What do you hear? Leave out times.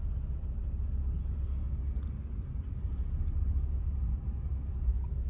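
A car driving, heard from inside the cabin: a steady low rumble of engine and tyres on the road.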